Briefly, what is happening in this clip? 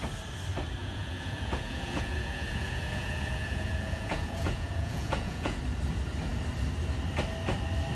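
A JR West 225-series electric multiple unit pulling away and accelerating. Its inverter-driven traction motors whine in tones that climb steadily in pitch, over a heavy rumble and the clack of wheels over rail joints.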